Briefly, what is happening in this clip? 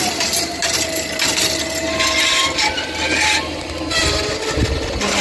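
Railway level-crossing barrier arms swinging down, their mechanism squealing and scraping with clicks.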